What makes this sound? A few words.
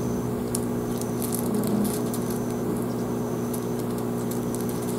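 crow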